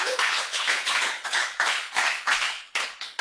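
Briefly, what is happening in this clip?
A small audience clapping after a poem.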